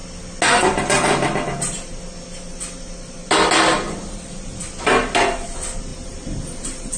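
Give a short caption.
Glassware set down on a glass tabletop: several sharp knocks and clinks, the loudest with a brief ring.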